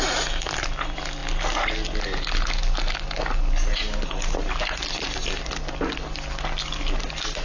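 Close-miked eating of a crisp roast chicken: skin and meat tearing, bites and chewing, made of many short sharp crackles, with the rustle of plastic gloves. A steady low hum runs underneath.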